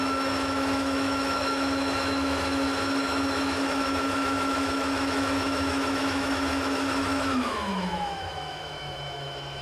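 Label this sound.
cooling fan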